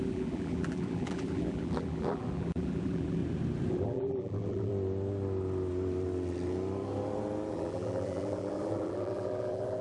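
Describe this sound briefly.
Several motorcycle engines idling together in a steady, dense rumble.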